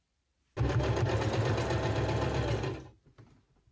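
Domestic electric sewing machine stitching a seam in jersey fabric: one steady run of rapid stitching that starts about half a second in and stops abruptly after a little over two seconds.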